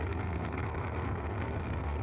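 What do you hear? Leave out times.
Downhill longboard rolling fast on asphalt, heard from a camera mounted on the board.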